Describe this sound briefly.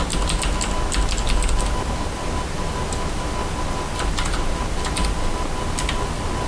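Computer keyboard typing in irregular runs of keystrokes with short pauses between them.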